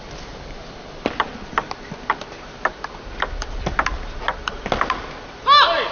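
Table tennis rally: the plastic ball clicking off rackets and the table in a run of about a dozen sharp taps, roughly two a second, coming quicker near the end. A brief high-pitched sound follows just before the end.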